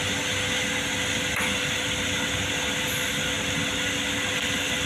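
Steady background hum, with one sharp click about one and a half seconds in as the small plastic and metal parts of a car door lock actuator are handled.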